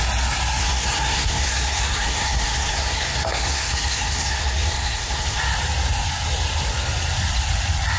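Onion-tomato masala sizzling steadily in a pot over a wood fire as yogurt is poured in. One short knock a little before halfway.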